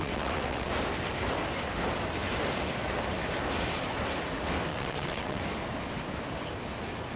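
Loaded autorack freight cars rolling past close by: a steady, loud noise of steel wheels running on the rail, easing off slightly in the second half.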